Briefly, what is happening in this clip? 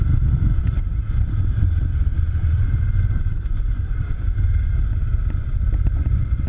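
Moto Guzzi V-twin motorcycle being ridden, its engine running under heavy wind rumble on a chest-worn camera.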